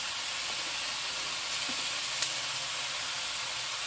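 Chopped potato, carrot, zucchini and onion sautéing in oil in a pot, a steady sizzle. A single light tick about halfway through.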